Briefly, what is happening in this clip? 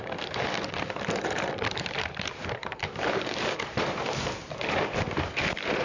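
Plastic snack packets crinkling and crackling continuously as two people press, nuzzle and bite at them with their mouths, trying to tear them open without hands.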